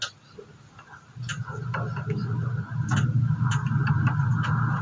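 Thunder from a lightning strike, starting as a low rolling rumble about a second in and growing louder. Scattered sharp ticks sound over it.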